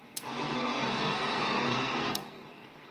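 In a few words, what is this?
radio static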